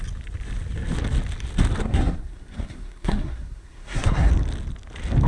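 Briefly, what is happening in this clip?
Wind buffeting the microphone of a tiny camera mounted on a stunt kite in flight, with the rush surging and dropping several times as the kite swoops and turns.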